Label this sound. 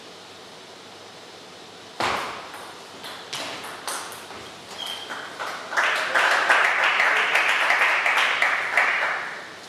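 table tennis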